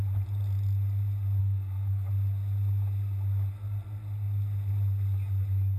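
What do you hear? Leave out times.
Small outboard motor running steadily, a low drone that dips briefly a few times, with water washing past the hull.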